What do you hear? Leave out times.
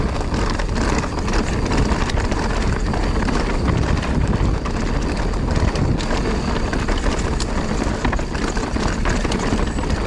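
Wind buffeting the microphone and the mountain bike's tyres rumbling and rattling over a rocky dirt trail at speed, with many small knocks from stones and the bike's parts.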